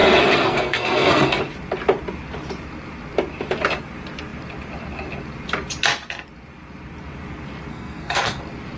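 Electric sewing machine stitching, stopping about one and a half seconds in. Then scattered clicks and fabric handling as the piece is drawn out from under the presser foot, with one sharp snap about five and a half seconds in.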